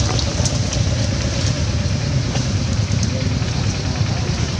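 Steady outdoor background noise: a low rumble under an even hiss, with a few faint clicks in the first second or so.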